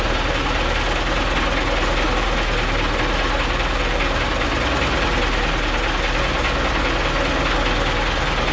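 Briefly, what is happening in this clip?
A fishing boat's engine running steadily, a loud, even drone with a constant low hum.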